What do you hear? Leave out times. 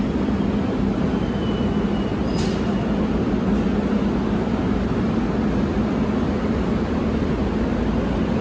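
Seoul Subway Line 1 electric commuter train running at the platform, a steady rumble of wheels and motors.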